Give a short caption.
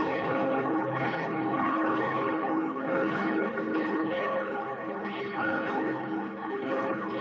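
Several church bells ringing together in a continuous peal, strikes overlapping irregularly over a sustained hum of their ringing tones.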